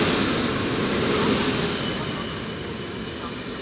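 Passenger train coaches rolling along the platform, a steady rumble of wheels on rails that eases off over the first two seconds. About halfway in, a steady high-pitched squeal from the train sets in and holds.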